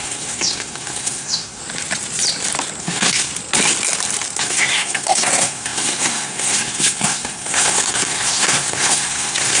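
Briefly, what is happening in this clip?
Dry bamboo leaves and stems rustling and crackling as someone pushes through a bamboo thicket and handles freshly cut bamboo shoots, with many sharp irregular snaps and crunches.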